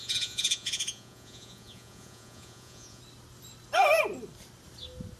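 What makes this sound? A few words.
dog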